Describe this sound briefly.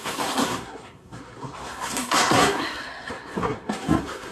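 Packaging being handled and pulled open by hand: irregular rustling and scraping.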